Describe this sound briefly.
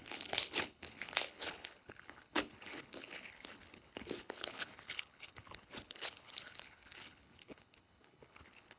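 Hands squeezing, stretching and poking glossy slime, giving irregular clusters of sticky clicks and crackling pops, mixed with crinkling from silver tinsel strips and a plastic bag worked into the slime.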